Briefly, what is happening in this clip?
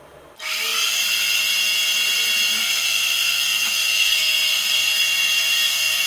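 Small benchtop metal lathe running, a steady whine with many high overtones.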